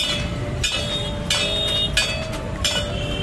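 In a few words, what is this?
temple bell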